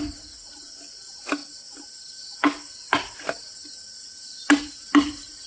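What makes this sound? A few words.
hammer and chisel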